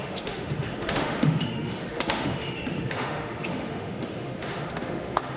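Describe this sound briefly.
Badminton rally in a large sports hall: sharp racket-on-shuttlecock hits and footwork on the court, with short high squeaks and a hall echo, over a murmur of voices.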